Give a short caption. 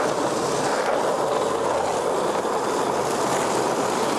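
Skateboard wheels rolling over asphalt, with several sharp clacks scattered through as the board's tail and deck hit the pavement on popped and landed flatground tricks.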